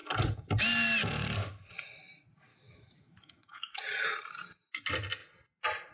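Cordless drill driving a screw into the controller enclosure: about half a second in, the motor runs briefly with a steady whine that drops as it stops. Shorter rattles and clicks of screws and the drill being handled follow, with a brief scraping burst a few seconds later.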